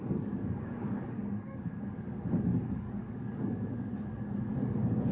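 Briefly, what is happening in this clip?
JR 209 series electric train running, heard from inside the carriage: a steady rumble of wheels on rail and running gear.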